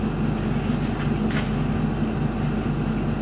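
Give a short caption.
Steady low indoor hum with a few short clicks and knocks scattered through it.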